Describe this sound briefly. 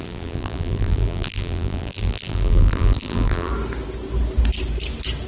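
A dozen or so faint, sharp taps on a smartphone's touchscreen keyboard as digits are keyed in, coming irregularly in small quick groups over near silence.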